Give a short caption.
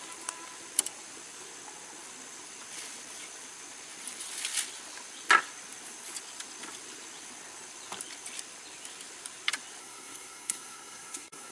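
Scattered sharp knocks and clatters of bamboo poles being handled and laid on a woven bamboo shelter roof.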